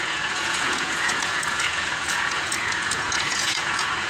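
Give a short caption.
Hand-lever corner-notching machine cutting the corners of a small sheet of thin sheet metal: scattered clicks and clacks of the blade and lever.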